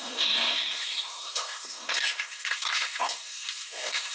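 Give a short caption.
Irregular metallic clinks, taps and knocks of a metal gear housing and a screwdriver as the housing is handled and screwed onto a small four-stroke engine.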